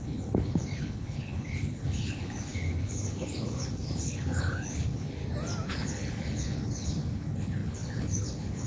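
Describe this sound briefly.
Small birds chirping over and over in the background, faint.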